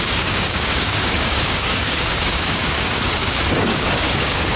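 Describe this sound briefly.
A steady hiss of noise.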